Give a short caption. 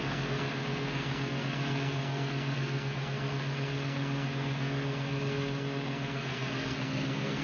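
Riding lawn mower's engine running steadily while mowing.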